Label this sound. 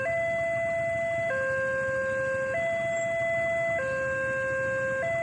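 crossing alarm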